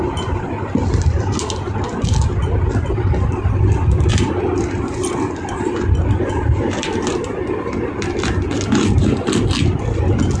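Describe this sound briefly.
Hands working a small parcel wrapped in brown paper and tape: paper crinkling, tape tearing and many scattered clicks.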